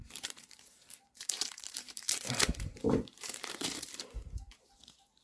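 Wrapper of a trading-card booster pack being torn open and crinkled by gloved hands, a run of irregular crackles and rips.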